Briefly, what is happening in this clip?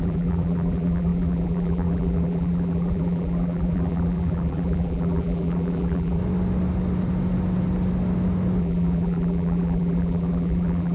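Steady cabin noise of an Airbus A319 on descent, heard from a seat over the wing: the engines' drone and rushing air, with a constant low hum.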